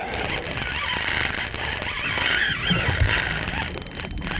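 Spinning reel's drag whining in a wavering tone that comes and goes as a hooked fish pulls line; the drag is set too light to hold the fish.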